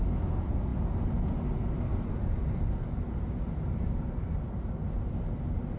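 Steady low road and engine rumble of a car driving at about 75 km/h, heard from a dashcam inside the cabin.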